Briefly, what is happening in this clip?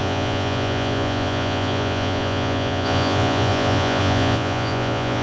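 Bulldozer's diesel engine running at high, steady revs while the blade pushes a load of clay.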